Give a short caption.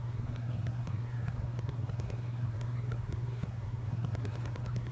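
A steady low hum, like background room tone.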